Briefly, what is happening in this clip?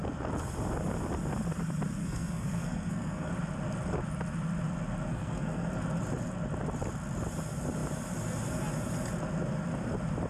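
Steady wind rushing over a bike-mounted action camera's microphone at about 25 mph, mixed with the hum of tyres on the road.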